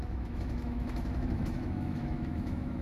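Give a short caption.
Alexander Dennis Trident 2/Enviro 400 double-decker bus driving, heard from inside the passenger saloon: the diesel engine's low note rises and falls as the bus pulls away and changes gear, with a changing whine above it and interior rattles.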